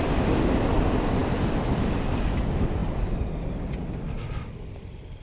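Motorcycle riding downhill: steady wind rush on the microphone over the engine, dropping in level about four and a half seconds in as the bike slows into a hairpin.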